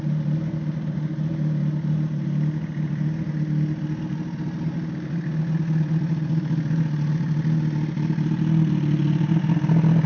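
A 2007 Suzuki GSX-R1000's inline-four engine idles steadily. From about nine seconds in it gets louder, with a fast, regular ticking added.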